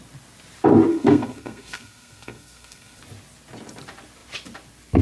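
Knocks and thumps close to the microphone: two about a second in and two more near the end.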